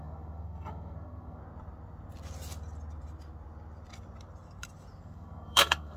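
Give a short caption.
Steel camping cookware being handled: a few light clinks as the mess-tin pot is set on its stand over the burner.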